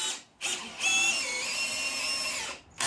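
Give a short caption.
Cordless drill fixing a bifold door cill. It runs in a string of short trigger bursts.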